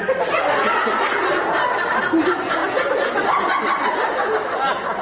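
Audience laughing, breaking out suddenly and carrying on throughout.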